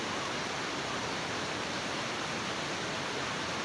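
Fast, muddy river rushing over rocks and through shallow rapids: a steady, even rush of water.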